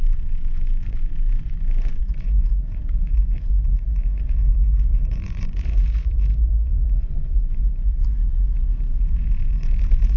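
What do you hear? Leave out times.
Inside a car moving slowly through city traffic: a steady low rumble of engine and road, heard through the cabin.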